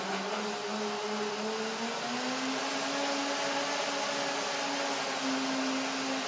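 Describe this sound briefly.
Countertop blender blending a green smoothie of banana and Swiss chard in juice. First come a few light knocks as the jar is handled and set on the base.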